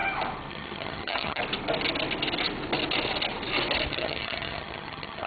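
Irregular clicks and clatter of an empty plastic yogurt container being batted and mouthed by a puppy, coming in quick clusters.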